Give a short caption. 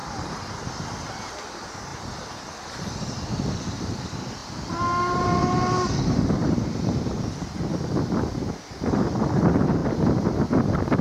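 LMS Royal Scot Class three-cylinder 4-6-0 steam locomotive working away under power.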